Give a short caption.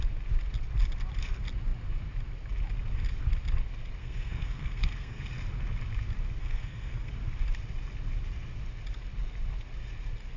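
Wind buffeting the microphone of a GoPro on a mountain bike rolling down a rough singletrack, a steady low rumble, with irregular clicks and rattles from the bike over the bumpy ground.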